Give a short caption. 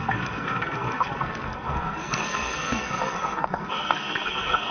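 Scuba regulator breathing heard underwater.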